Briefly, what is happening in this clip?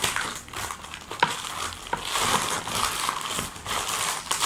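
Plastic wrapping crinkling and rustling as it is pulled and worked open by hand.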